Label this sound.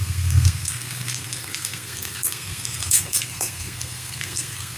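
frying food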